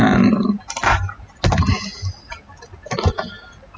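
A louder thump at the start, then a few scattered computer keyboard keystrokes and mouse clicks.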